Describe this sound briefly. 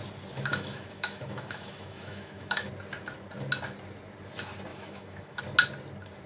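Wooden spoon stirring chunks of mutton with onion and spices in a clay pot, knocking and scraping against the earthenware at irregular intervals.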